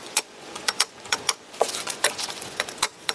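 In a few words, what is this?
nail gun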